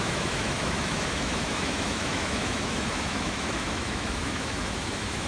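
Mountain stream rushing over rocks in white-water rapids: a steady, unbroken rush of water.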